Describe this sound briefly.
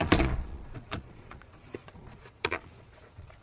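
Irregular clicks, taps and knocks of hands working on a car's steering column: wiring connectors and plastic column trim being handled and fitted around the ignition lock cylinder.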